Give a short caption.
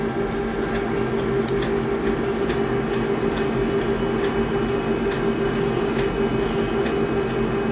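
Multifunction colour copier humming steadily, with faint short beeps and clicks as its touch panel and buttons are pressed.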